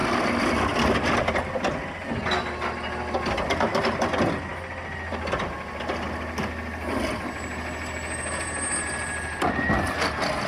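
Recycling truck's cart tipper lifting and emptying a recycling cart: recyclables clatter into the hopper with knocks and clanks from the lifter, over the truck's engine running. The clatter is thickest in the first half, and another clank comes near the end as the cart is set back down.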